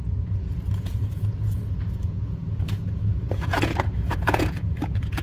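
Steady low hum of a room heater running. About halfway through, hands rummaging in a cardboard box and handling plastic packaging make a run of short clicks and rustles.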